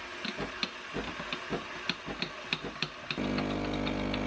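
A metal spoon clicking irregularly against a glass mug while stirring. About three seconds in, the coffee machine's pump starts a steady hum as coffee begins to pour.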